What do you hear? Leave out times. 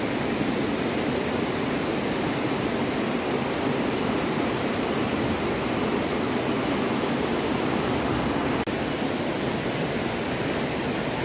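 Rushing whitewater of a shallow, boulder-strewn river: a steady, dense roar of rapids.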